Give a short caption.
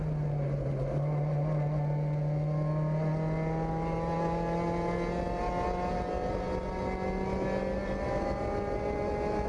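Four-cylinder race car engine heard from inside the cockpit at racing speed.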